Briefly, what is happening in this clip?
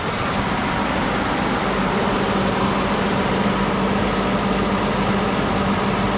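2010 Ford Ranger engine idling in freezing cold just after a start boosted by a battery charger's 200-amp engine-start mode; the battery is too weak from the cold to crank it alone.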